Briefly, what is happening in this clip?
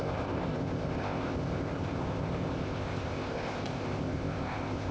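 Stand-up jet ski engine running under way, its pitch rising and falling over and over as the throttle is worked, over a steady hiss.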